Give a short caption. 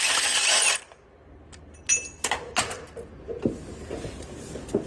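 Metal tools clinking and knocking against the bus's drive-shaft parts.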